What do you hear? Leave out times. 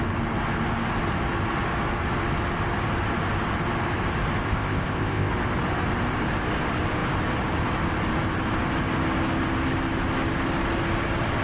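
Honda S2000's four-cylinder engine at high speed, heard inside the cabin under loud, steady wind and road noise.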